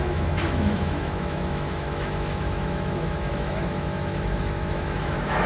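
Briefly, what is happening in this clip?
A steady low hum with several faint steady tones underneath, broken by a few brief, faint sounds scattered through.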